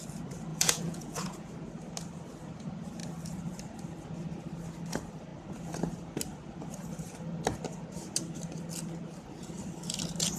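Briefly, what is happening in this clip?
Hands breaking the seal and opening a smartphone's cardboard box: scattered scrapes, clicks and rustles of card and plastic.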